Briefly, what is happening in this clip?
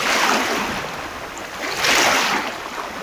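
Gentle sea surf.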